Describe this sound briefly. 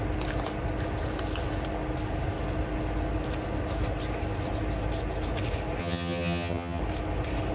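Paper die-cut pieces rustling and being shuffled by hand in a plastic storage box, with light scrapes and clicks.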